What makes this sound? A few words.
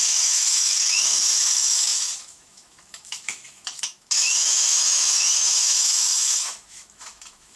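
power drill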